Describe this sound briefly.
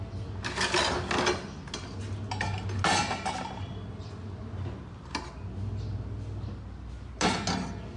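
Plates and other kitchen utensils clattering and clinking as they are set one after another into a dishwasher's lower rack. About a dozen separate clanks come at irregular intervals, some ringing briefly after the hit.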